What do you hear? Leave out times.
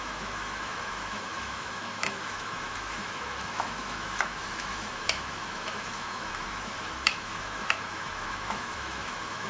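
Red-skinned peanuts frying in oil in a pan with a steady sizzle while being stirred with a wooden spatula. Occasional sharp clicks sound through it.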